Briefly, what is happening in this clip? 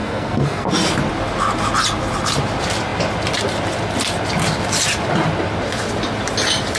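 Irregular clicks, taps and rubbing of small objects being handled, over steady background noise.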